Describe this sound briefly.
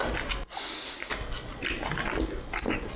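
Close-miked chewing of raw honeycomb: a quick, irregular run of wet mouth clicks and lip smacks as the wax and honey are worked in the mouth.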